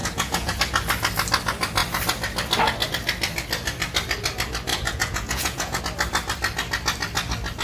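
A truck's diesel engine running, with a fast, even clatter of about six ticks a second over a steady low rumble.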